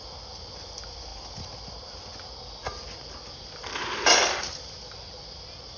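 Insects trilling steadily in the dark, with a few faint footstep-like clicks and one short, loud rustling-scraping burst about four and a half seconds in.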